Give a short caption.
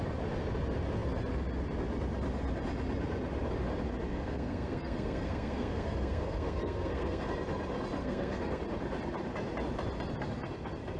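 Freight train of auto rack cars and a tank car rolling past at close range: steady noise of steel wheels running on the rails.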